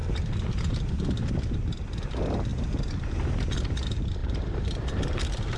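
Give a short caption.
Wind rumbling over a GoPro's microphone and knobby mountain-bike tyres rolling on a dirt trail, with the bike rattling and clicking over bumps.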